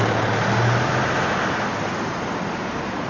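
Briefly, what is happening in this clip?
City street traffic noise.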